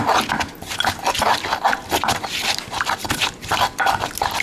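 Stone pestle grinding garlic, peppercorns and cloves with a little water in a molcajete, a volcanic-stone mortar: irregular gritty scrapes and knocks of stone on stone as the spices are worked into a fine paste.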